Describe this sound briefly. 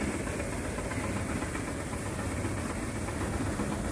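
Bizon Super Z058 combine harvester at work cutting rapeseed: the steady drone of its diesel engine with the header, reel and threshing gear turning.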